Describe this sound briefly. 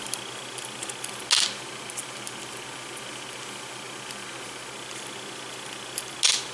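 Small metallic clicks and ticks from a miniature Phillips screwdriver backing the screws out of a rebuildable tank's coil deck and the tiny screws being handled.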